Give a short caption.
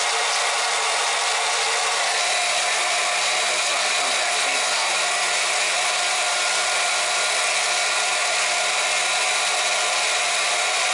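Electric pump running steadily, circulating antifreeze from a bucket through the hydronic heating system to purge the air out.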